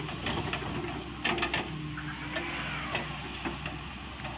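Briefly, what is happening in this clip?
Daewoo Solar 130 wheeled excavator at work, its engine running steadily as the bucket digs and lifts soil, with a few sharp clanks along the way.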